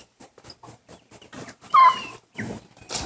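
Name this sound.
dog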